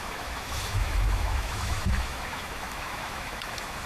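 Wind buffeting the microphone outdoors, a low uneven rumble over a steady hiss, with one small sharp click near the end.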